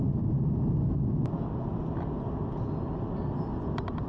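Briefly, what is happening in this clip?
Steady cabin noise of an airliner in cruise flight: jet engine and airflow noise.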